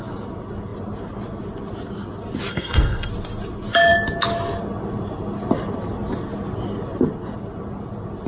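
Large kitchen knife cutting dough and knocking on a wooden cutting board: a dull thump a little over two and a half seconds in, then a sharp ringing clink of the steel blade, followed by a few light taps.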